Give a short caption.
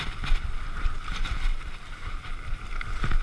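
Downhill mountain bike riding down a dirt-and-gravel trail: tyres rumbling over the rough surface, wind buffeting the microphone, and frequent rattles and knocks from the bike.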